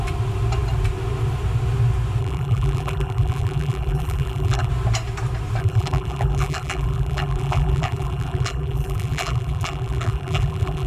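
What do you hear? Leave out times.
Garlic cloves frying in hot oil in a stainless pan, stirred with a wooden spatula.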